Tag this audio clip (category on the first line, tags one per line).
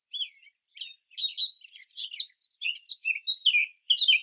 Sound effects > Animals
blackcap
songbird
morning
nature
chirp
Bird
field-recording
birds